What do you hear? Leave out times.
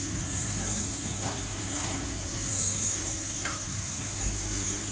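Gas grill running with its rotisserie spit turning: a low steady hum under a steady high hiss.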